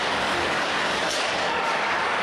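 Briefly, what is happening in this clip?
Ice hockey skates scraping and carving on the rink ice, with a continuous rasp and several sharp swishes as players stride and turn.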